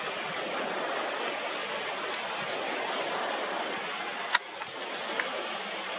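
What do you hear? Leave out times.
Steady rushing of sea water.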